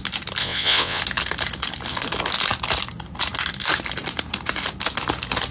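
Plastic trading-card pack wrapper crinkling and being torn open by hand, a dense run of rapid crackles that eases off about five and a half seconds in.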